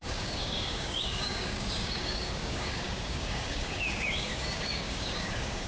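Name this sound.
bird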